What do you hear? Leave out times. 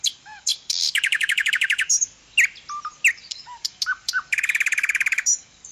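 Songbirds chirping and whistling, with three loud, fast buzzy trills among the calls.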